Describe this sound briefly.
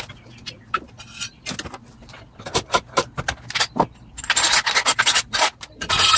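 Hand work on a light housing and its bracket at a workbench: scattered clicks and knocks.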